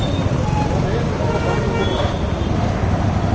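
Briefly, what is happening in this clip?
Busy street traffic: engines of auto-rickshaws, scooters and cars running in slow, congested traffic. Vehicle horns honk again and again over it, some single toots and some quick runs of beeps, with several horns overlapping at times.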